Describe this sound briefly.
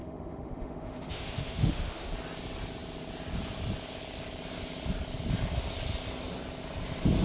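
Siphon-feed paint spray gun hissing as compressed air atomises paint onto the truck cab's panel.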